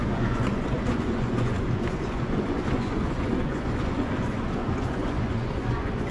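Indoor shopping-mall ambience: a steady low rumble with faint scattered ticks and distant sounds above it.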